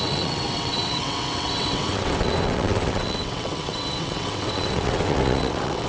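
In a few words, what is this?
drone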